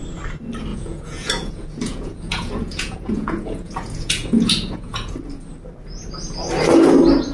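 Close-miked wet chewing of curry and rice, with frequent small lip-smacks and mouth clicks, and one much louder wet mouth noise about six and a half seconds in as another handful goes in.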